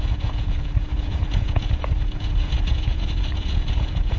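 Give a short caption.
Outboard motor of a small open boat running steadily underway, a constant drone over wind and water noise, with a few sharp knocks.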